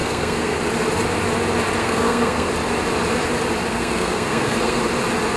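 Many honeybees buzzing at a hive entrance as they land and take off: a steady hum of wingbeats.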